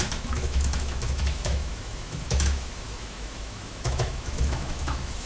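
Computer keyboard being typed on, faint: irregular key clicks coming in short runs.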